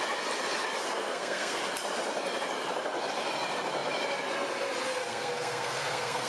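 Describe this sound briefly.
Bilevel commuter train passing on the rails: a steady, loud rush of wheel and rail noise with clickety-clack.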